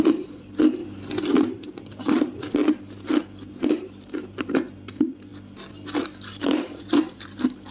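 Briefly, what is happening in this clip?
A person biting and chewing hard clear ice close to the microphone: a rapid, uneven run of sharp crunches and cracks.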